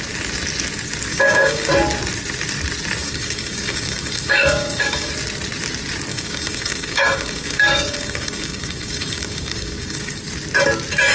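Butter melting and sizzling in a very hot, oven-preheated skillet, a steady hiss. A fork scrapes and clinks against the pan about nine times as the butter is pushed around to coat the sides.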